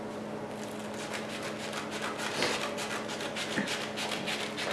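Small scissors snipping through folded layers of tissue paper in a run of quick short cuts, the paper rustling between snips.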